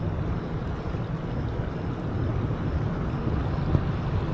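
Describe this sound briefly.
Steady rushing noise of flowing river water, even throughout with no distinct events.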